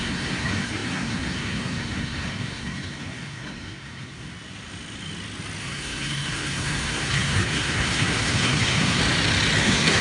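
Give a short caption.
Battery-powered Plarail toy trains, including Gordon with a five-coach express, running on plastic track: a steady motor whine with wheel rattle.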